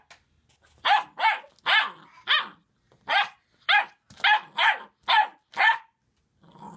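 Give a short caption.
An 8-week-old puppy barking at a toy frisbee.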